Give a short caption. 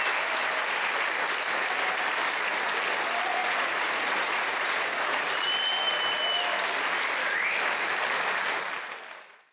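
Audience applauding steadily, with a few high whistles and some cheering voices among the clapping.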